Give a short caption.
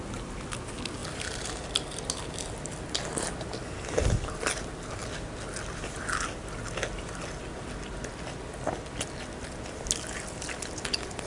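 Close-up eating sounds of crispy-skinned fried chicken: crunching bites and chewing, with irregular sharp crackles of the breaded skin throughout.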